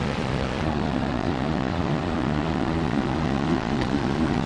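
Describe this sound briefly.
Steady rush of a swollen, fast-flowing river running high after heavy rain.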